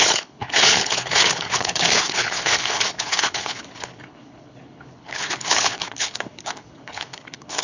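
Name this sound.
stones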